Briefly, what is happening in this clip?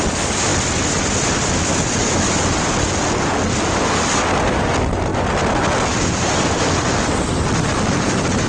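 Heavy wind noise buffeting the microphone on a motorcycle at highway speed, over the steady drone of its engine.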